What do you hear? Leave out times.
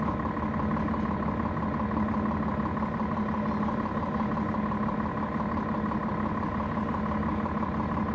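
Inside a 2011 NABI 40-SFW transit bus, its Cummins ISL9 diesel engine running at a steady pitch with the HVAC off.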